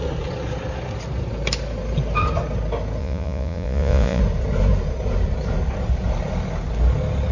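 Steady low rumble of motor traffic, with a few faint clicks.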